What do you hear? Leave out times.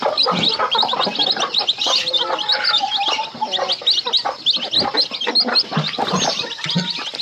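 Chickens clucking while roosters spar, over a fast, steady high chirping.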